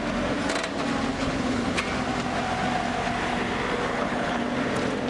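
Hidromek backhoe loader's diesel engine running steadily under load as its bucket digs a trench, with a few scrapes and knocks of soil and broken asphalt.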